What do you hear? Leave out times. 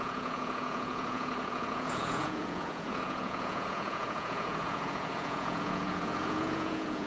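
Small DC electric motors of a model tractor and its rotary tiller running with a steady high whine, a lower motor tone drifting up and down in pitch several times.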